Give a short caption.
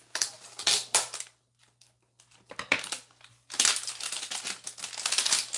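A trading-card hanger box being torn open and the plastic wrapper around its cards crinkled and pulled off by hand.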